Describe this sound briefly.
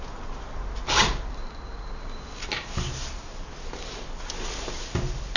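Handling noise from a torque wrench worked on a bolt in a wooden beam: a few separate knocks and scrapes of metal against wood and glove rustle.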